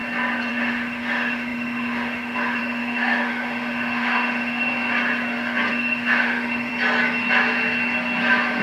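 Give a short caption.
Steam locomotive moving slowly at close range: a steady hum and hiss.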